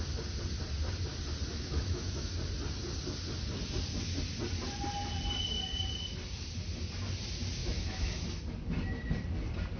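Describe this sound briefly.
Open passenger car of a park railroad train rolling along the track.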